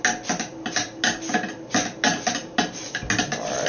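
Nylon chamber brush on a cleaning rod being scrubbed back and forth in the chamber of an M4 upper receiver, the rod clicking and scraping against the metal about three times a second, with a denser stretch of scrubbing just past three seconds.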